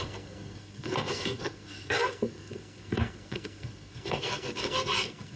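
Kitchen knife cutting lemon slices on a wooden cutting board: the blade knocks and scrapes on the board in about seven irregular strokes, the sharpest about two and a half seconds in.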